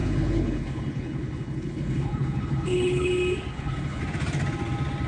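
Engine and road noise heard from inside a moving vehicle in town traffic. A short vehicle horn toots about two and a half seconds in, and a steady high hum runs through the second half.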